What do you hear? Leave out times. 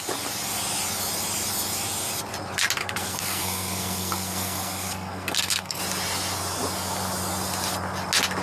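Aerosol spray paint can hissing steadily as it lays down a base coat, with a few short sharp clicks in between.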